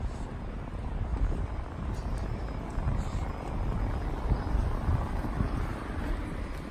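Outdoor noise: a steady low rumble with a broad swell a little past the middle.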